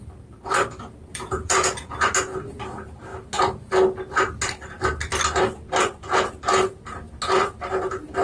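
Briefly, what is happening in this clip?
Nut on a washbasin's wall-fixing bolt being turned loose.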